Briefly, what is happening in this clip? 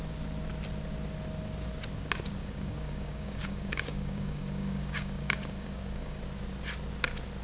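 Yu-Gi-Oh trading cards handled and laid down on a wooden table: about a dozen soft, irregular clicks and taps over a faint, steady low hum.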